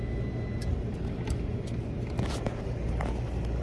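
Steady low hum of the unit's fan motors running while its Copeland compressor stays silent, locked open in internal thermal overload. A brief steady high beep sounds in the first second, and light clicks and rattles of wiring being handled come through the rest.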